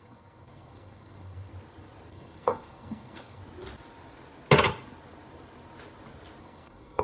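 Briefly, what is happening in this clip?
Cookware and dishes clattering: scattered light clicks and taps.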